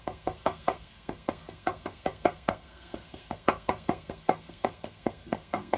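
Pen tip tapping rapidly on paper over a board while stippling dots for a pointillism drawing: a quick, slightly uneven patter of light taps, about five or six a second.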